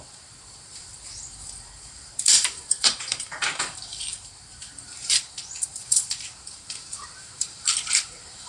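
Sharp clicks and snaps of a hand cutter snipping off a branch of a santigi bonsai, the loudest about two seconds in. Lighter scattered clicks and knocks follow.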